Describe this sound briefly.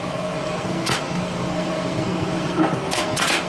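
Pneumatic upholstery staple gun firing about a dozen sharp shots at irregular intervals.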